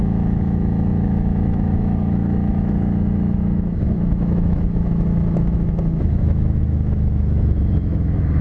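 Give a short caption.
Harley-Davidson Street 500's liquid-cooled V-twin, heard from on the bike while riding.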